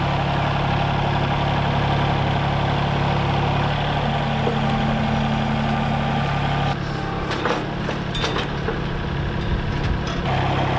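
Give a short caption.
Compact tractor's engine running steadily as the tractor works, moving logs on its front-loader forks.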